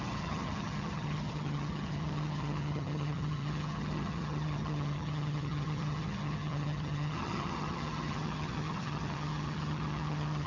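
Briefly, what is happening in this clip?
Bredenstein wood chipper running under load as a crane grab feeds tree branches into it: a loud, steady engine and chipper din whose pitch dips and recovers a few times as wood is taken in.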